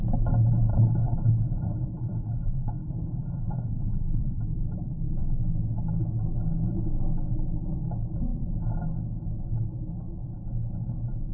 Šiaudiniai, Lithuania, watertower
another watertower in my collection. hopefully this will remain for longer times than metallic ones. this is bricks built, has some antennas on the top. the sounds captured are from metallic parts of the tower: ladder and pipes. geophone recording.